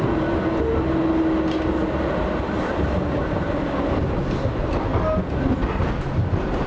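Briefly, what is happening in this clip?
Cabin running noise of a Pesa Fokstrot (71-414) tram travelling fast on uneven track.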